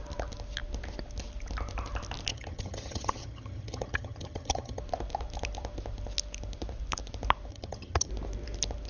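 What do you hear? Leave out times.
Long fingernails tapping and scratching on a hard floor in quick, irregular clicks, mixed with close-up wet mouth sounds.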